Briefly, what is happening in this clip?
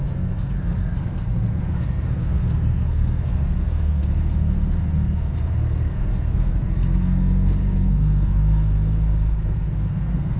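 Cummins ISX diesel engine of a 2008 Kenworth W900L running at low speed, heard from inside the cab as a steady low drone.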